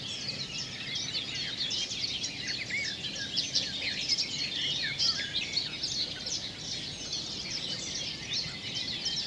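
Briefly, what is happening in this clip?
Dawn chorus of many woodland birds singing and calling at once, a dense, unbroken mix of chirps and trills.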